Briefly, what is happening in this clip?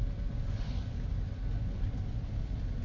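Car cabin noise while driving on a rain-soaked road: a steady low rumble of engine and tyres on wet tarmac.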